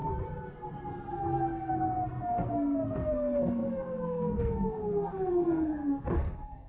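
Nankai 1000 series train's GTO-VVVF inverter whining in falling pitch as the train brakes, under the low rumble of the running gear. The whine ends about six seconds in with a sharp clunk as the train comes to a stop, and it is quieter after.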